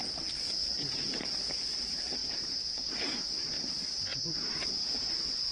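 A steady, high-pitched chorus of crickets, with a few faint short noises in the background.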